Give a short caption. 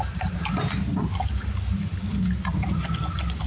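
A dog eating moist canned dog food from a stainless steel bowl: faint, scattered licking, chewing and smacking clicks.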